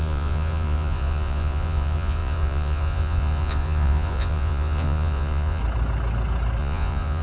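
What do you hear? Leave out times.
Massey Ferguson 5S.145 tractor engine idling steadily.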